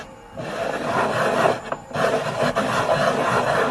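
A bare hand rubbing and brushing sawdust across a freshly CNC-machined wooden board: a rasping back-and-forth swish, with a short break about one and a half seconds in.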